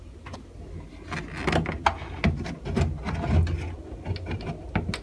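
Plastic grille of a ceiling exhaust fan being handled and partly pulled down: irregular clicks, knocks and plastic rubbing that start about a second in, over a low steady hum.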